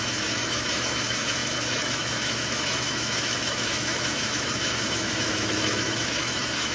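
Metal lathe running steadily, a constant machine hum and hiss, as a half-inch ball end mill is fed into a spinning brass workpiece to cut a cup.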